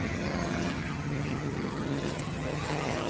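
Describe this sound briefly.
Motocross dirt bike engines racing around a dirt track, revving up and down as the riders accelerate and shift, several bikes running at once.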